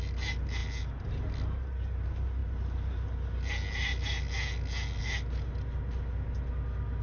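Heavy conventional fishing reel cranked hard against a fish, giving even rasping pulses about three half a second in two spells, one at the start and one from about the middle. Under it a boat engine runs with a steady low rumble.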